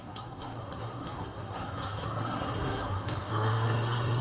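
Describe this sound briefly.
Metal hand-tool clicks and clinks as bolts are loosened on the rocker-arm assembly of a motorcycle's single-cylinder head.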